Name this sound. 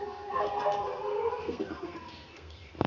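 animal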